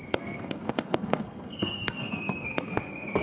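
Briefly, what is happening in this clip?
Aerial fireworks shells going off in quick succession: many sharp bangs and cracks.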